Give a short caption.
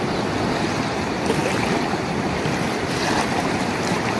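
Steady rush of river water flowing through shallows, with wind buffeting the microphone.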